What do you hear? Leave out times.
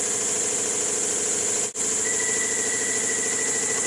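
London Underground S Stock train pulling away.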